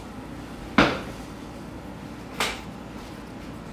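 Two clunks of kitchenware being set down, a frying pan going back onto the stovetop among them: a louder knock about a second in and a sharper, shorter one about a second and a half later.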